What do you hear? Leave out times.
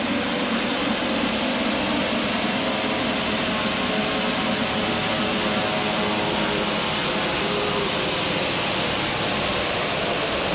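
A twin-engine turboprop plane's engines and propellers run steadily while it taxis and turns on the runway.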